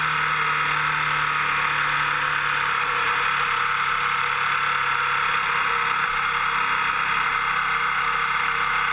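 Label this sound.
motorcycle engine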